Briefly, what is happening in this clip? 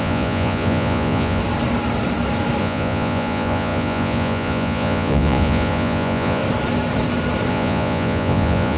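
Steady interior noise of a coach bus cruising at highway speed: engine drone and tyre noise on a wet road, with a few faint steady whining tones.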